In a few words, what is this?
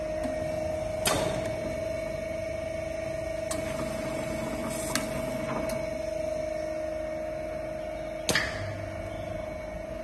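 edge painting machine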